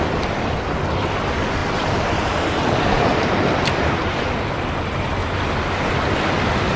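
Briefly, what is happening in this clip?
Sea waves washing at the shore with wind buffeting the microphone.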